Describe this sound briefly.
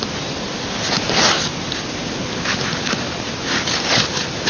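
Soft rustling of yarn and a crochet hook as stitches are worked, with a few light clicks.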